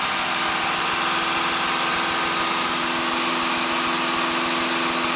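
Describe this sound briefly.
Steady drone of a single-engine light training aircraft's piston engine and propeller in cruise-climb, heard from inside the cabin, with a constant hum over airflow noise.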